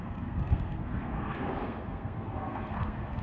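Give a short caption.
Gulfstream G550 business jet's twin Rolls-Royce BR710 turbofans on arrival to land: steady jet engine noise that slowly grows louder.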